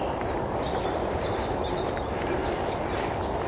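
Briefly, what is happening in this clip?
Small songbirds singing high, rapid trilling phrases a few times over a steady background hum.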